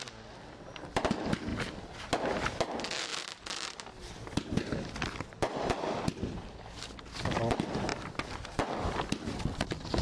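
Raging Ninja aerial fireworks item firing: a long run of sharp bangs from shells bursting in the air, coming at uneven intervals, some close together and some a second or more apart.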